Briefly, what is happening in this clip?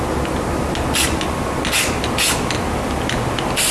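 Aerosol can of pink paint sprayed in about five short hissing bursts onto the bare aluminium bearing saddles of an air-cooled VW engine case. The saddles are being coated to check whether the main bearings overlap the oil passages.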